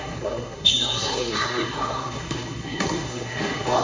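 Badminton play in an echoing gym hall, with voices in the room throughout. About a second in there is a sharp, high-pitched squeak, and near three seconds a single crisp click like a racket striking the shuttlecock.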